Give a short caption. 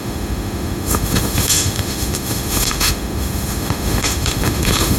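Paper leaflet being handled and unfolded.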